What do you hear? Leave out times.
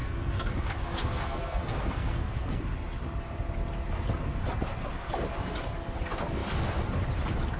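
Wind buffeting the microphone aboard a fishing panga: a steady low rumble with faint steady tones above it and scattered light clicks.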